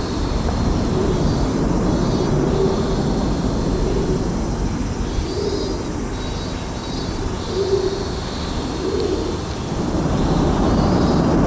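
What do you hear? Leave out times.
Outdoor ambience.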